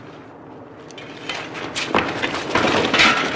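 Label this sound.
airplane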